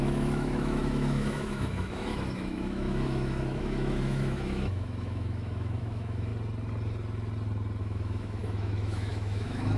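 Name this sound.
ATV engine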